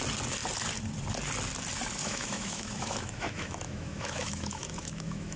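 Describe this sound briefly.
Hands squeezing and crumbling clumps of wet sand into a bucket of muddy water. The water sloshes and trickles, with many small gritty crackles as the sand breaks apart.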